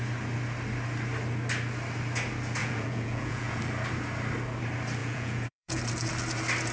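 Whirlpool top-loading washing machine running, its agitator turning the load, with a steady low motor hum. The sound breaks off briefly about six seconds in, and after that more hiss comes in over the hum.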